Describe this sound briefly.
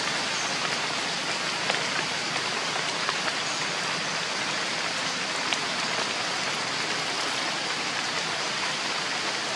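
Steady rain falling on leaves and paving: an even hiss with a few faint ticks scattered through it.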